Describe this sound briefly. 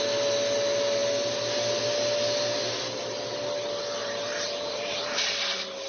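Hoover PowerDrive Swivel XL upright vacuum (UH75110) running with a steady motor whine over the rush of air through its hose and crevice tool.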